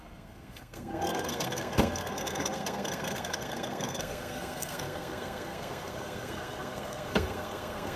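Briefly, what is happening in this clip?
Milling machine running as an end mill cuts into a steel gear shaft.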